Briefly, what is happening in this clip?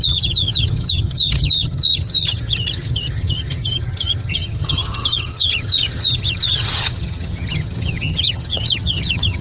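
Ducklings peeping: rapid strings of short, high peeps, with a few brief pauses.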